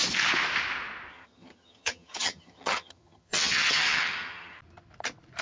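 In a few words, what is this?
rifle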